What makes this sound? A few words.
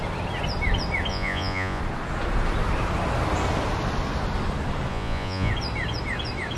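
bird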